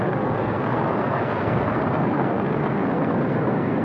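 Mercury-Atlas rocket engines at liftoff: a loud, steady rushing noise with no pitch or rhythm, thin in the deep bass as on an old film soundtrack.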